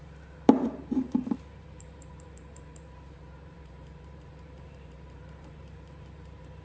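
Makeup tools handled on a wooden tabletop: a sharp knock about half a second in, then three quicker lighter knocks, as a brush is put down and another picked up, followed by a few faint light ticks.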